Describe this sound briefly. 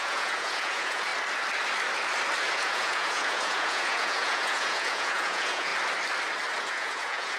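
A room full of people applauding at the kick stage separation.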